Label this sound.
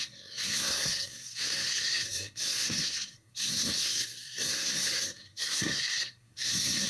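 toy robot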